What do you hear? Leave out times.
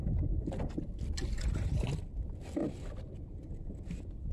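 Low rumble of wind and water around a small boat, with scattered clicks and knocks from handling a fishing rod and spinning reel.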